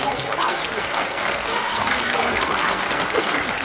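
Audience applauding steadily, with voices over it.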